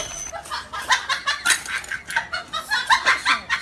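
Young puppies yipping and squeaking in quick, short, high-pitched calls, several a second and overlapping.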